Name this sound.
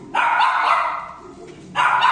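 dog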